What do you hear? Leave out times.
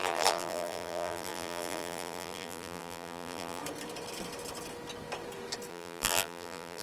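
Rapid light metal clicking and clinking as a steel engine-mount bracket and its bolts are fitted by hand to the car's frame rail.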